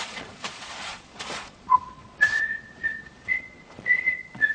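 A person whistling a slow phrase of held notes, with a few short bursts of rustling just before it.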